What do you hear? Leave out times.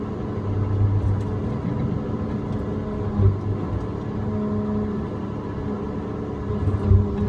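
Tigercat tracked log loader's diesel engine and hydraulics running steadily, heard from inside the cab.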